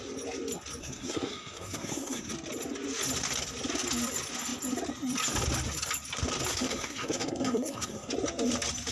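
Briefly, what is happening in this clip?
Domestic pigeons cooing, several birds at once in overlapping, wavering coos throughout.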